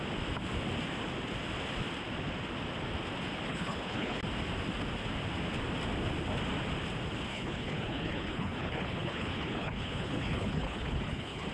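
Whitewater rapids rushing loudly and steadily around a kayak running through them, heard from a camera close to the water.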